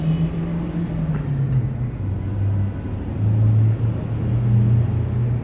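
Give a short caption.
Fire truck engine running nearby.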